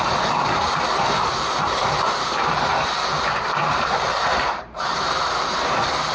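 Electric handheld stick mixer running steadily as it beats cake batter in a plastic bowl. It cuts out briefly twice, just after the start and again about four and a half seconds in, then runs on.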